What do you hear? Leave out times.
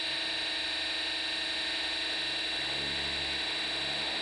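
Electric RC helicopter's motor and rotor running at a steady, high whine with several held tones.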